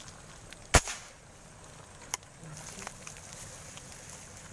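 A homemade PVC air gun (tiksay) fires once, a sharp pop about half a second in, followed by a fainter click a little later over quiet outdoor background.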